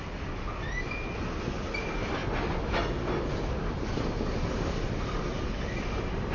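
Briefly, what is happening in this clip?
Freight train cars rolling past, a steady rumble of wheels on rail with a few knocks over rail joints and several short, high wheel squeals.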